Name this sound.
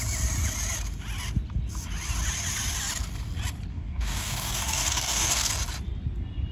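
RC car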